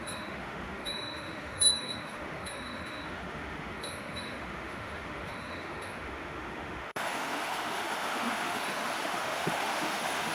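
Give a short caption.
A small metal bell, of the kind hikers carry against bears, jingling in irregular bright rings over the steady rush of a mountain stream.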